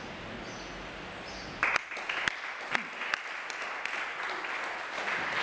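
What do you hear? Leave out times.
Small audience applauding.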